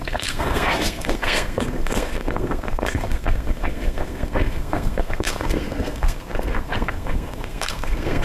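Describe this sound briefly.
Close-miked eating of soft crepe rolls: bites and chewing, with irregular mouth clicks throughout.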